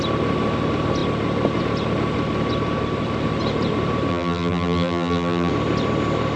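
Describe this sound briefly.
Honda Gold Wing motorcycle engine idling steadily while the bike stands still, with a faint steady high whine and light scattered ticking over it.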